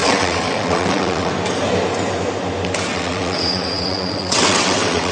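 Badminton racket strikes on a shuttlecock during a rally: four sharp smacks, about one and a half seconds apart, the last the loudest. Shortly before that last strike a shoe squeals on the court.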